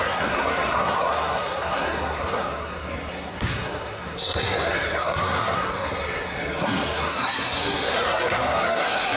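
Basketball game sounds on a hardwood court: indistinct voices of players and spectators, sneakers squeaking on the floor, and two sharp ball impacts about three and a half and four and a half seconds in.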